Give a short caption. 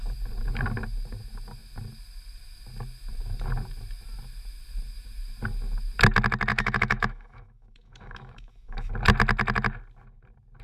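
Rustling movement and low wind rumble on a body-worn camera.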